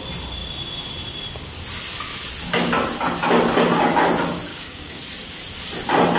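Spaghetti sizzling in a hot frying pan of tomato sauce under a steady hiss. It is stirred and tossed with tongs and a ladle in two louder stretches, about two and a half seconds in and again near the end.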